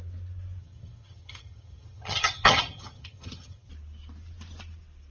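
Metal clinks and knocks as a small steel wheel rim with its tire is worked up and lifted off the tire changer's steel post, the loudest knock about two and a half seconds in. A low hum underneath eases off about a second in.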